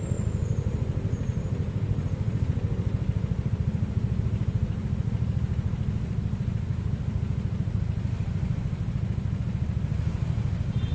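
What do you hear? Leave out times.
Motorcycle engine idling at a standstill: a steady, even low rumble.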